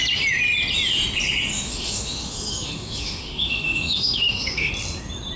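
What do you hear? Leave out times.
Woodland birdsong: several birds singing at once, a dense chorus of short chirps and trills, over a steady low background hiss.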